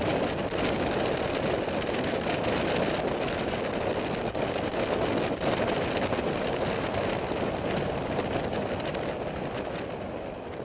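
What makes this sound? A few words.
motorcycle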